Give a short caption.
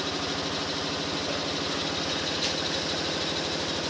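Electric air compressor running steadily with a fast, even pulse, feeding a paint spray gun, with the hiss of the spray over it.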